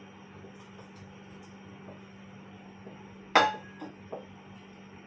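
A stirring utensil knocks sharply against the saucepan of porridge about three and a half seconds in, ringing briefly, followed by a few lighter knocks, over a steady low hum.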